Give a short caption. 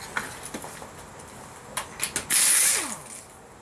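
Pneumatic impact wrench spinning off the rear wheel's lug nuts.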